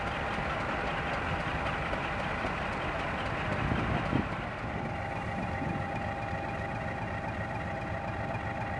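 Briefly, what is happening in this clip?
Class 50 diesel-electric locomotive's English Electric 16-cylinder engine idling at a standstill: a steady engine drone with a steady whine above it.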